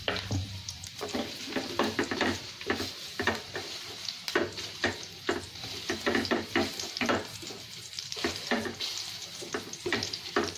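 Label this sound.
frying onions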